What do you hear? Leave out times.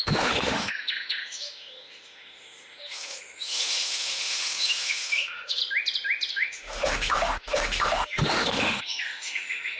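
Birds chirping and singing throughout.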